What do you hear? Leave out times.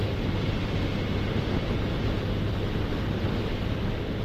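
Wind rushing over the microphone of a motorcycle cruising at steady road speed, with the engine's constant low hum underneath.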